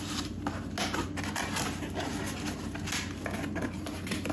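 Cardboard box and plastic packaging being handled and opened by hand: scattered crackles and light taps, the sharpest about a second in and another about three seconds in.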